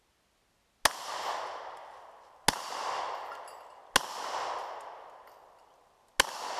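Four shots from a Springfield Armory XD(M) semi-automatic pistol, spaced about one and a half to two seconds apart, each followed by a long echo that dies away over a second or more.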